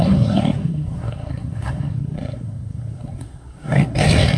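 Tiger growling low over its food: a loud growl at the start easing into a steady rumble, then a second loud growl about four seconds in.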